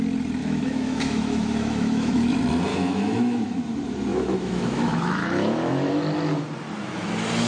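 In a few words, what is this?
car engine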